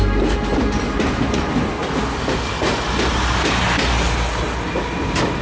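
Suburban electric train passing, its wheels clattering over the rail joints in an uneven run of sharp clicks over a steady rumble.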